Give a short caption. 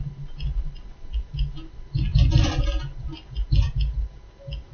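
Light, irregular clicking and creaking of a room and its fittings shaken by a small earthquake, over a low rumble.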